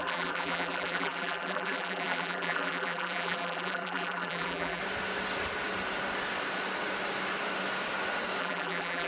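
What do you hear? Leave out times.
Airbus A350's Rolls-Royce Trent XWB jet engines running at taxi power.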